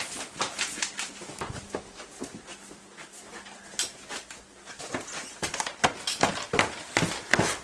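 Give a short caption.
Irregular footsteps and knocks of people walking indoors past a staircase, with handheld camcorder handling noise.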